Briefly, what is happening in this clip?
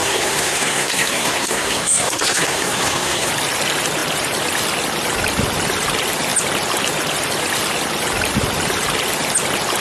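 Steady running water, like a small stream or trickling water feature.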